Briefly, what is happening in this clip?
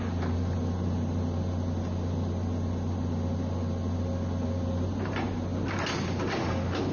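Komatsu PC200-8 amphibious excavator's diesel engine running steadily under hydraulic load while the long arm swings the bucket into a trench.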